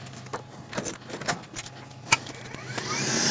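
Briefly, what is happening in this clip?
A few light handling clicks.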